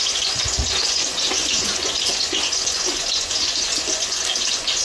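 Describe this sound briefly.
Saltfish fritter batter shallow-frying in hot oil in a pan, a steady sizzle with fine crackling.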